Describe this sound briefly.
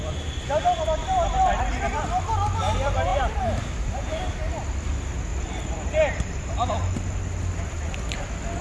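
Football kicked during a five-a-side game on artificial turf: two sharp knocks.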